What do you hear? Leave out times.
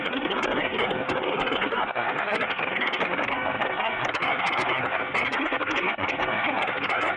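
Harrier jump jet hovering, its Rolls-Royce Pegasus vectored-thrust turbofan giving a loud, steady rush of jet noise.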